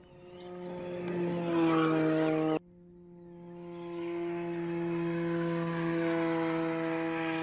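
Audi RS Q e-tron E2 rally car driving hard on a gravel track: a steady, high drone with a hiss of tyres and loose gravel that grows louder as the car approaches. The sound cuts off abruptly about two and a half seconds in, then a second pass builds up and stays loud until the end.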